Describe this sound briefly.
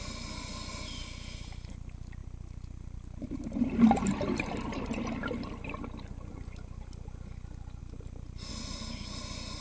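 Scuba diver breathing through a regulator underwater.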